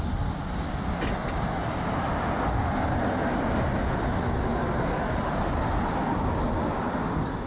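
A car driving past on the road beside the sidewalk, its tyre and engine noise swelling over a few seconds and then fading, over a low rumble. A short falling tone sounds about half a second in.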